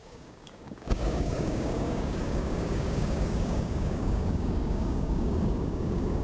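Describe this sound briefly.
Hot air balloon's propane burner firing.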